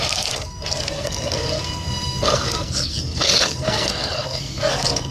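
Scale RC crawler truck (a Tamiya Highlift Ford F350) crawling over dirt and dry leaves close by: a faint steady electric-motor whine, with crackling and rustling of the tyres and body against dry debris. The crackling is loudest about three seconds in, as the truck passes closest.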